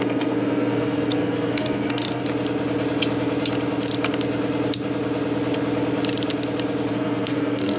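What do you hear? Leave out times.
Hand ratchet clicking in irregular strokes as a coil-spring compressor is wound down on a front strut spring, taking the tension off the strut. A steady low hum runs underneath.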